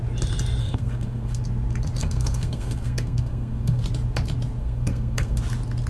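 Typing on a computer keyboard: faint, irregular key clicks in quick runs, over a steady low hum.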